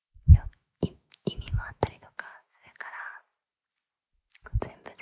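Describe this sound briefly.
A woman whispering in Japanese close to a handheld recorder's microphones, with many small clicks and a few sharp low thumps between phrases.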